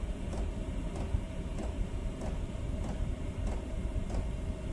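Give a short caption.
Chinese-clone diesel air heater running: a steady low rumble from burner and fan.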